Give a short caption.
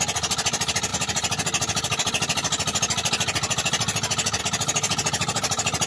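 Engine of a motorized outrigger fishing boat (bangka) running steadily and loudly while the boat is underway.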